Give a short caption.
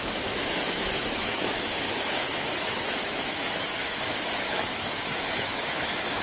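Waterfall.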